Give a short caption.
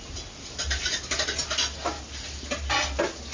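Metal spatula scraping and clinking against a steel kadai as chopped greens are stirred, with a light sizzle.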